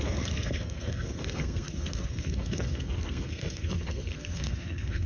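Dry grass and brush rustling and crackling as something moves through it, with many faint scattered snaps and a low steady rumble underneath.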